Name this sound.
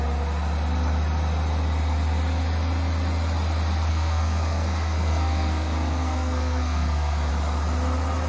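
engine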